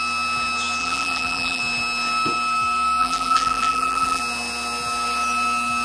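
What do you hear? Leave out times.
Vehicle lift's electric motor and pump switching on abruptly and running with a steady whine as it raises the car.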